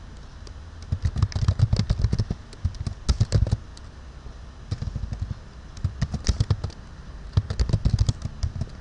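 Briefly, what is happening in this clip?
Computer keyboard typing in short, irregular bursts of keystrokes, fairly faint, with mouse clicks in among them.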